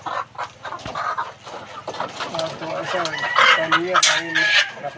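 A flock of caged white hens clucking and squawking while birds are handled and put into wire layer cages, with knocks from the cage wire. The calls grow louder about halfway through, and there is a sharp crack near the end.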